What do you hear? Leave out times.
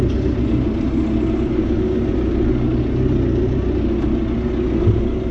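John Deere 5070M tractor's four-cylinder diesel engine, heard from inside the cab, running steadily at low revs while pulling a mounted field sprayer.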